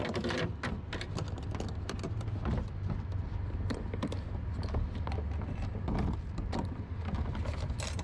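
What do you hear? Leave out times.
Heavy-duty tow truck's engine idling steadily.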